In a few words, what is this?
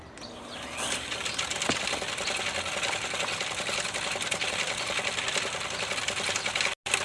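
wood lathe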